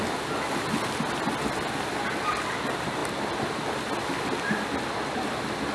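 A swimmer's hard kicking and arm strokes splashing the water, a continuous rushing spatter of small splashes.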